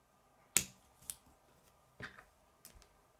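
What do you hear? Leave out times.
K'nex plastic rods and connectors clicking and snapping together in the hands, with irregular sharp clicks and a few brief rubbing sounds of plastic.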